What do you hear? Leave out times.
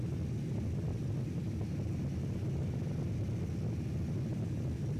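Airliner cabin noise during the climb after take-off.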